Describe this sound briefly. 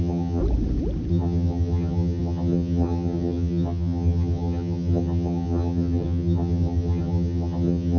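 Water bubbling and gurgling steadily, low-pitched, with many small pops throughout.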